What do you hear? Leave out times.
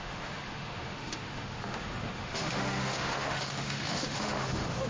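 A vehicle engine idles steadily.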